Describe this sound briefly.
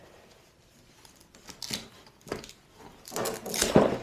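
Hook-and-loop (velcro) strip of a Lumicast flash reflector being ripped and pressed back on.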